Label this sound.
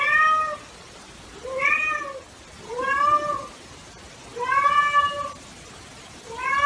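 cat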